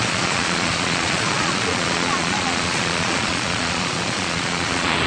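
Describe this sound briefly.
Steady rush of floodwater pouring over a full lake's overflow weir and out of a sluice gate.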